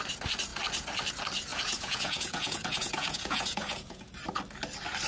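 Hand-held wire beater whisking cocoa powder, sugar and milk in a metal saucepan: quick, continuous scraping and clinking strokes against the pan, a little softer about four seconds in. The mixture is being beaten to work the airy cocoa in, break up the clumps and keep the bottom from scorching.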